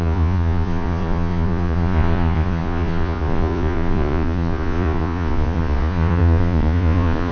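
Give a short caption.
A steady engine drone over a deep rumble, its pitch shifting slowly.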